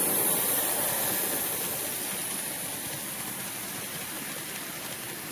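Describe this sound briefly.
HO gauge model train running along the layout track, its wheels rolling on the rails.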